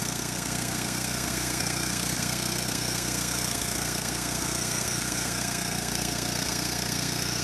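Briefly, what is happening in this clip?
Lawn tractor's Tecumseh Enduro 15.5 engine running steadily while plowing snow.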